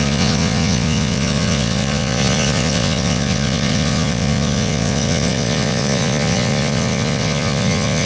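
Engine on a disinfectant-spraying pickup truck running steadily at an even, unchanging pitch, growing a little fainter in the second half.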